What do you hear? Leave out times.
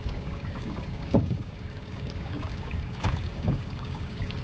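Water sloshing against a small boat's hull, with a few knocks and thumps on the boat as a landing net and a freshly caught mulloway are handled.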